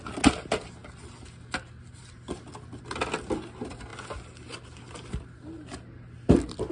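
Small plastic toy pieces and packaging being handled: scattered light clicks and knocks, with a louder knock about six seconds in, over a steady low hum.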